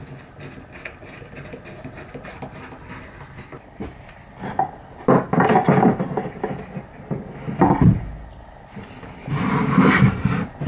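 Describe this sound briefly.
Wooden parts being handled, knocked and set down on a board.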